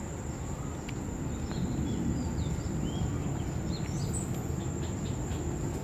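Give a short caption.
Outdoor ambience of small birds chirping here and there over a steady high-pitched tone and a low background rumble.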